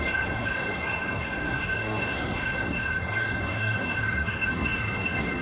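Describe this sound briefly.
Freight train of boxcars and tank cars rolling past at close range: a steady rumble and rattle of wheels on rail, with a steady high-pitched tone held throughout.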